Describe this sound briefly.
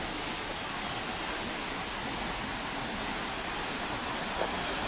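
A 90-foot waterfall falling over a limestone ledge into its plunge pool: a steady rushing hiss of falling water.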